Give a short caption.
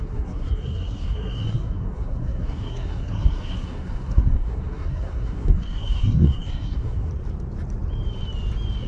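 Low, steady rumble of wind on the microphone while fishing from a boat.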